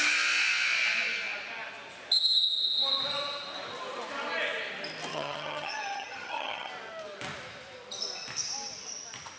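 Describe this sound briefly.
A basketball being dribbled and bounced on a hardwood gym floor during live play, with indistinct players' voices calling out.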